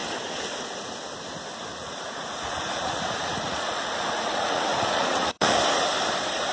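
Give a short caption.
Surf breaking and washing up on a sand and rock beach, a steady rushing that swells and fades with each wave.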